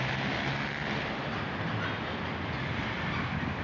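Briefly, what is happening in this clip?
Steady engine rumble of motor traffic.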